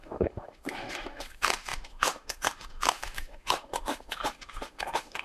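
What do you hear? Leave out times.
Close-miked chewing and biting of braised pork skin and meat: rapid, wet, sticky mouth clicks throughout, with a few louder bites.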